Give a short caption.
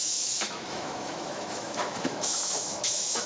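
Cigarette pack wrapping machine running with a constant mechanical clatter, broken by repeated loud hissing bursts.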